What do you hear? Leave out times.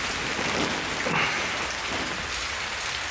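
Steady rain falling throughout.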